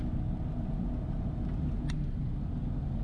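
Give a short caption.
Turbocharged 2.0-litre flat-four engine of a 2005 Subaru Legacy, heard from inside the cabin while being driven hard on a race track, with steady road and tyre noise underneath.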